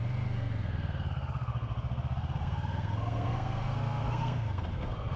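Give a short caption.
A motor running steadily.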